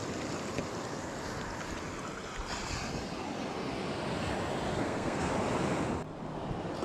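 Baltic Sea waves washing on the shore, with wind rushing over the microphone; the noise thins briefly about six seconds in, then picks up again.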